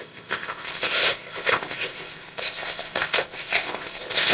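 A paper mailer envelope being handled and torn open: crinkling and rustling with scattered sharp snaps, the loudest about a second in and again near the end.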